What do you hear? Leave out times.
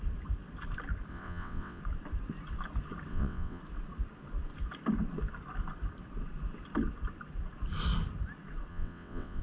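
Water splashing and lapping around a canoe moving across a lake, with wind rumbling on the microphone.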